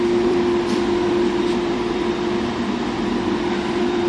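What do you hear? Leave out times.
Vienna U-Bahn U6 Type T/T1 light-rail train at a station, its electrical equipment giving a steady hum with one clear tone.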